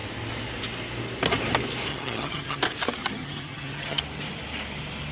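A car's A/C evaporator core being pulled out of its plastic housing under the dashboard: several scrapes and knocks of the core against the housing, over a steady low hum.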